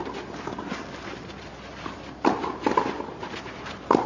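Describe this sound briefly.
Tennis ball struck by rackets in a doubles rally on a clay court: a sharp pop on the serve.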